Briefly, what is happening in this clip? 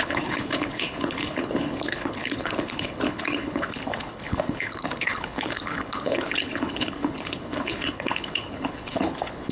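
Close-miked chewing and biting of kyoho grape jelly balls: squishy, wet bites and mouth sounds with many irregular small clicks and smacks throughout.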